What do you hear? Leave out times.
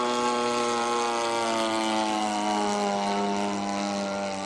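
The XYZ 50cc two-stroke engine of a large-scale CAP 232 model aerobatic plane, turning a 20x8 propeller in flight.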